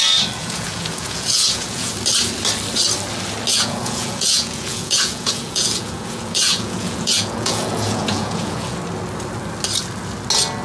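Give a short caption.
Shredded smoked skipjack tuna with chili frying in a black wok, with a steady light sizzle.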